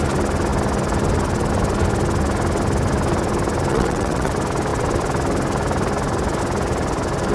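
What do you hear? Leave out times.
Helicopter noise heard from on board: a steady, dense rush of rotor and turbine sound with a low hum, unchanging throughout.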